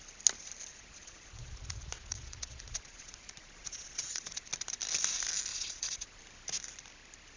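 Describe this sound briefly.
Moose feeding at a salt lick in snow: faint, irregular crunching, scraping and clicking as they lick and gnaw the salty ground.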